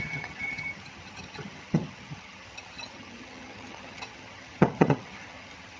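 Wire whisk working batter in a glass mixing bowl: a few short high squeaks of the wires against the glass at the start, a click about two seconds in, and two sharp clinks of metal on glass about five seconds in.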